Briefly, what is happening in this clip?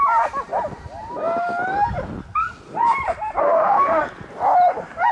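A team of sled dogs yipping, barking and whining, many voices overlapping without a break.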